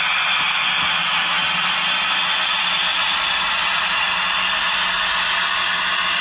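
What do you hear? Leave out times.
Small electric motors of a model railway whirring during an automatic locomotive exchange by transfer table.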